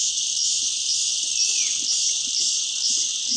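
Steady, high-pitched chorus of insects chirring in forest undergrowth, pulsing several times a second.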